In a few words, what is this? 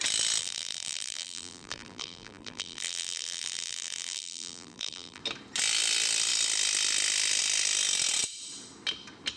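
impact wrench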